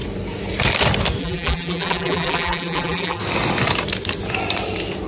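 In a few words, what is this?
plastic bag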